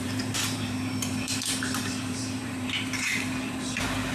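A handful of faint, sharp clicks and taps as eggs are cracked and the shells handled over stainless steel bowls, over a steady low hum.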